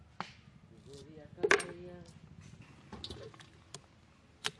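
Five sharp clinks and knocks of hard objects striking a metal cooking pot, the loudest about one and a half seconds in.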